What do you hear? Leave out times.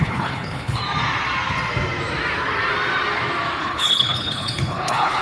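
Indoor volleyball rally in a large echoing gym: dull thuds of the ball being played over a steady murmur of spectators' voices.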